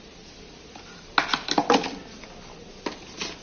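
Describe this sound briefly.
Cardboard smartphone box and its contents being handled.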